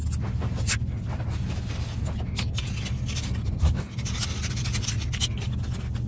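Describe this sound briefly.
Hex driver turning cap screws into an aluminium RC axle housing as they are snugged down: faint scratchy clicks and scrapes of the steel tool in the screw heads, scattered irregularly over a steady low hum.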